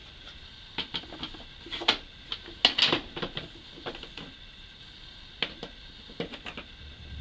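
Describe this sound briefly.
Irregular plastic clicks, knocks and rattles as the plastic housing parts of a Hoover PurePower upright vacuum cleaner are handled and fitted back together by hand.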